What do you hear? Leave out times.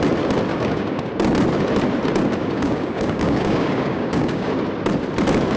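Fireworks display fired by Pirotecnia Valenciana.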